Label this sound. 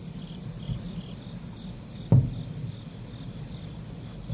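fireworks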